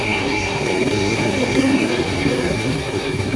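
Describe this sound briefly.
Passenger train of PKP Intercity coaches behind ÖBB Taurus locomotive 1216 902 rolling slowly into the platform. Its wheels and track give a steady rumble, with thin high squeals from wheels and brakes coming and going.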